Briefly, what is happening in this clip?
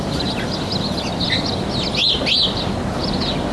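Small songbirds chirping: a busy run of short, high chirps.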